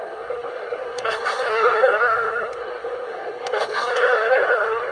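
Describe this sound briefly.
Heng Long RC tank's built-in sound unit playing a simulated tank engine through its small speaker. It runs steadily.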